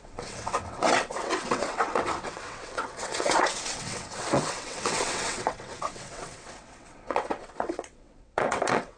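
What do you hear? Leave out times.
Bubble wrap and cardboard packaging being handled and unwrapped by hand.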